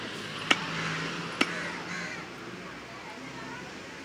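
Two sharp chops of a blade into raw chicken on a wooden chopping block, the first just under a second in and the second about a second later.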